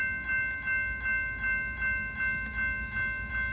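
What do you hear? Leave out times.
Grade-crossing warning bell ringing steadily, with a rapid pulsing ring.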